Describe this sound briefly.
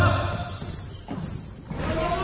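Basketball bouncing repeatedly on a hardwood gym floor during a full-court pickup game, with players' voices calling out between and over the bounces.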